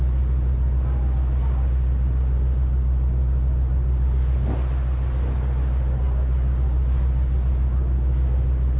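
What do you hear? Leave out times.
Steady low drone of a harbour ferry's engines heard on board, with an even hiss of wind and water over it.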